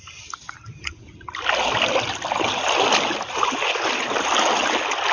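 Shallow river water splashing and sloshing close to the microphone, starting suddenly about a second in and continuing steadily.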